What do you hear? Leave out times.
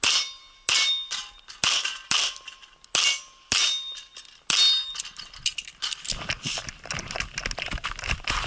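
Rapid pistol fire from a 1911-style pistol, shots coming in quick strings of two or more with short pauses between strings, as a practical-shooting stage is shot. Steel targets ring with a short clang when hit.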